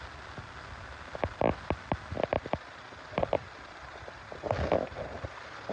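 Water in a plastic basin splashing and sloshing as hands scoop it over and rub a pair of feet: a string of short splashes, several close together in the middle and a few more near the end.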